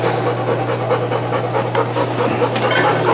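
A dog panting softly, over a steady low hum.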